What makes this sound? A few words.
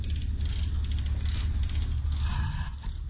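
boat engine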